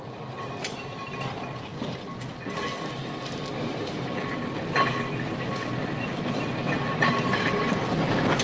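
Manx Electric Railway Car No. 1, a Victorian electric tramcar, rolling slowly over the rails. Its wheels click over rail joints and points, getting louder as it draws near and passes. A thin steady whine runs throughout.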